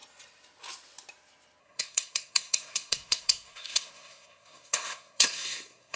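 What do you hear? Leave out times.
Metal kitchenware clanking and scraping: a stainless steel potato ricer knocking against a pot and bowl as the last boiled potatoes are scooped and pressed.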